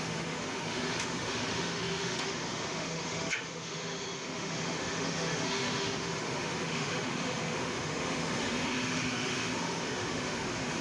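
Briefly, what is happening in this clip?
Sumitomo SH210 excavator's diesel engine running at a steady idle, warming up before work. A few light clicks sound over it.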